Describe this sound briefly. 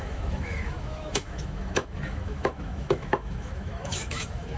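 Large fish knife chopping through yellowfin tuna flesh onto a wooden board: a series of sharp chops and knocks, about six, unevenly spaced, over a steady low hum.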